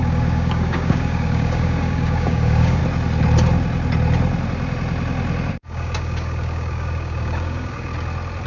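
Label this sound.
backhoe loader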